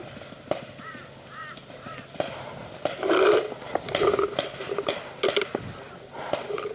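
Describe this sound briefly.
Paintball markers firing.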